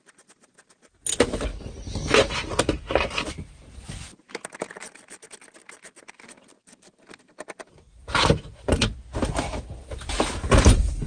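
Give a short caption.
Hand ratchet with an extension and Torx bit loosening screws in a car's center console, its pawl clicking in short runs with quiet spells between.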